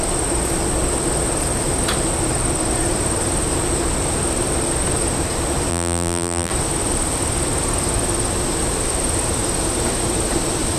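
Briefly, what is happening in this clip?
Cicadas buzzing.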